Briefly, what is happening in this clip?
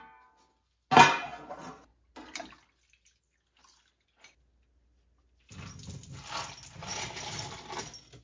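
A sharp knock and some clatter of small parts being handled.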